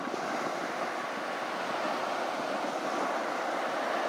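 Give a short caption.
Ocean surf washing onto a beach: a steady rush of waves, with some wind.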